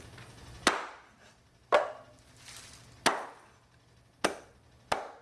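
Cleaver chopping a raw whole chicken on a cutting board: six sharp chops, roughly a second apart.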